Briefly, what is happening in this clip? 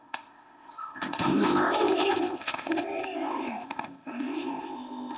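Black stork nestlings screaming in distress as a goshawk attacks the nest.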